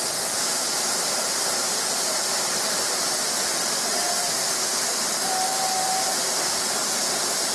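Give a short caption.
Steam hissing steadily and evenly from the standing Austerity 0-6-0 saddle tank locomotive No. 71515.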